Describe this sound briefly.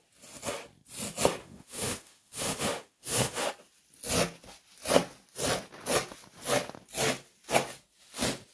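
A kitchen knife chopping a pile of fresh herbs on a wooden cutting board.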